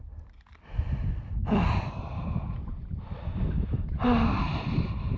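A man breathing heavily and sighing close to the microphone, two of the sighs voiced with a falling pitch, over a low rumble.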